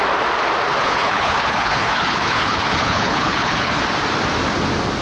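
Pacific Ocean surf: a wave washes up a gravel and pebble shore as one long rushing swell, building quickly, holding steady, then easing off near the end.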